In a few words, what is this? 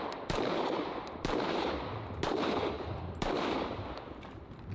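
pistol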